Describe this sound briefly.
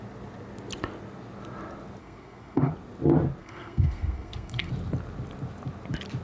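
Close-miked bites into a slice of pineapple-topped pizza.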